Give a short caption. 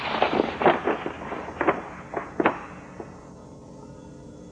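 Large stiff paper sheets being handled and unrolled.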